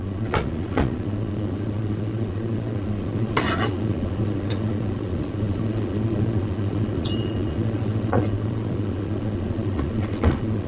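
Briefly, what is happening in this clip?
Chinese cleaver chopping on a cutting board.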